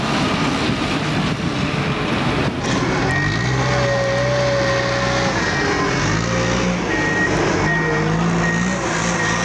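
Heavy truck's diesel engine running and revving while it manoeuvres, with a reversing alarm beeping in short repeated high tones from about a third of the way in. The engine noise drops away suddenly near the end.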